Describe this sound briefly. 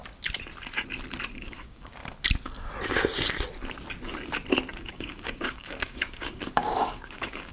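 Close-miked chewing of chicken piccata and angel hair pasta, with sharp clicks now and then from a metal fork on a wooden board.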